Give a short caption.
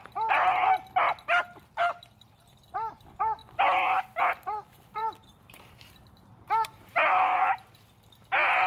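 Beagle pups baying while running a scent trail, in repeated bursts of short barks and longer drawn-out bays with brief gaps between them.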